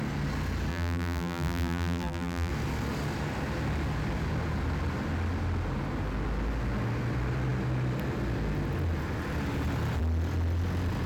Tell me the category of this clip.
Sound effects > Other mechanisms, engines, machines